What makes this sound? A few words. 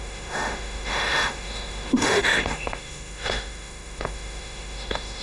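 ambience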